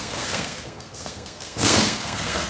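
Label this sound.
plastic bag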